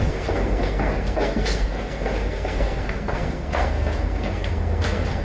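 Hurried footsteps going down a stairwell, a few sharp knocks among them, over a steady low rumble.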